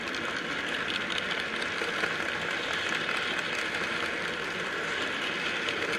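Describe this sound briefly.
Model freight train, hauled by a model E44 electric locomotive, running past on the layout's track.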